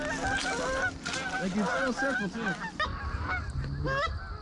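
A flock of Canada geese honking, many short overlapping calls, with a few louder honks from about two and a half seconds in.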